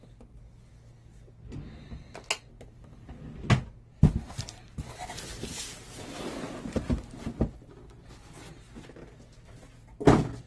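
Cardboard boxes of trading cards being handled and set down on a table: a few knocks and thumps, with rustling in the middle and the loudest thump near the end.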